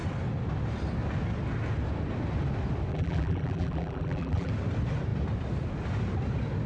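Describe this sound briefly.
CPKC freight train's cars rolling across a steel truss lift bridge.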